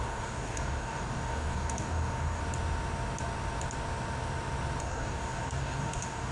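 About a dozen faint, irregularly spaced computer mouse clicks over a steady background hiss and hum with a thin constant tone.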